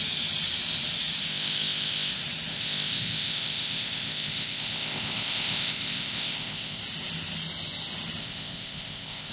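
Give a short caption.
A jet of water from a garden hose's pistol-grip spray nozzle hissing steadily as it spatters onto bare soil and vegetable beds.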